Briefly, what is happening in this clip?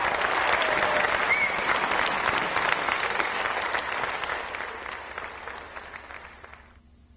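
Audience applauding.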